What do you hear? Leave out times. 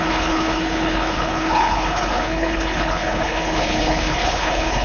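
Scania timber truck's engine running to drive its loader crane's hydraulics, a steady drone with a humming whine, as the crane grapple lifts pine logs off the load. Several sharp knocks of logs bumping against each other and the load.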